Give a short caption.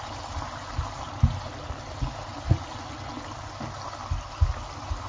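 Pedro Ximénez wine bubbling and sizzling with onions in a pan over high heat as it reduces, a steady hiss broken by a few soft low knocks.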